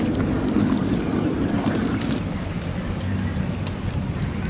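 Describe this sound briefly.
Steady low rumble of a small boat's motor, with scattered clicks and knocks.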